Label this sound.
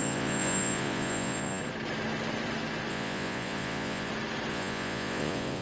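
car engine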